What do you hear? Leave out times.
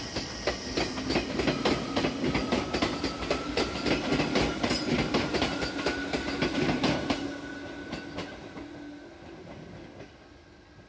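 An Izukyu 8000 series electric multiple unit (ex-Tokyu 8000 series) passing close by, its wheels clacking over the rail joints in a quick, even rhythm, with a motor whine that rises slightly in pitch.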